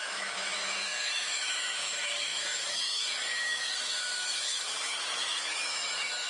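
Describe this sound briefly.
Angle grinder cutting through a steel exhaust downpipe, a continuous grinding rasp.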